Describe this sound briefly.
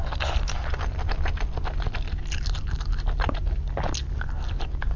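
Close-miked eating: repeated biting and chewing with short, irregular mouth clicks and smacks, along with bamboo chopsticks scraping and tapping in a plastic takeaway box. A steady low hum runs underneath.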